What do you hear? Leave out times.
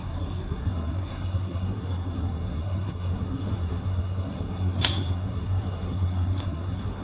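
Wet chewing, slurping and lip-smacking of people eating soupy beef shank and vegetables by hand, heard as irregular short smacks and clicks. A steady low hum runs underneath.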